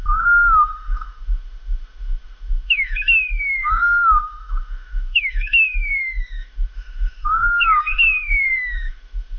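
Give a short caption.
Beeper collars on two English setters sounding in point mode.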